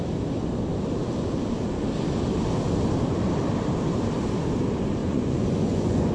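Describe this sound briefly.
Ocean surf breaking and washing up the beach, mixed with wind on the microphone.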